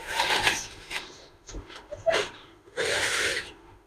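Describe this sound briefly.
A plastic carry bag and clothes rustling and crinkling as they are handled, in two spells.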